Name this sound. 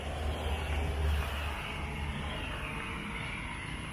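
road traffic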